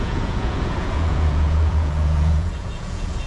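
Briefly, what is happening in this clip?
Road traffic noise heard from inside a car in slow city traffic.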